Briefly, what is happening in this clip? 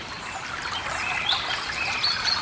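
Woodland birds singing in many short chirping phrases over a shallow stream trickling and babbling.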